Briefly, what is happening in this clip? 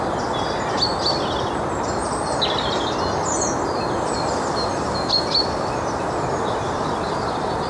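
Outdoor birdsong: many short chirps and calls from several small birds over a steady rushing background.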